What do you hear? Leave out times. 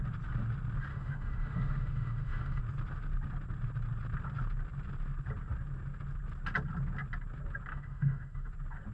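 Steady low rumble of wind and water around a small fishing boat on open, choppy water, with a few short knocks scattered through it.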